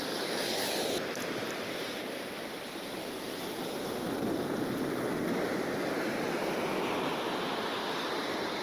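Sea surf washing onto a beach, a steady rush that swells twice, with a little wind on the microphone.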